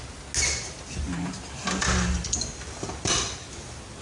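Sharp clicks and snaps of hand tools and plastic and metal parts as a CRT computer monitor is taken apart: three loud snaps about a second and a half apart, with lighter ticks between.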